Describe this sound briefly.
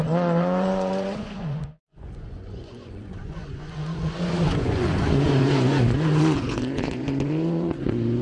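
Several rally cars driven hard on a gravel stage, among them a Mitsubishi Lancer Evolution and a Subaru Impreza with turbocharged four-cylinder engines: each engine revs high, drops and climbs again through gear changes as the car slides past.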